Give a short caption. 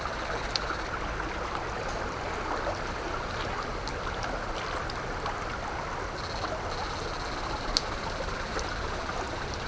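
Shallow rocky stream water running and splashing as electrofishing probe poles and a hand net are worked through it, with small scattered clicks.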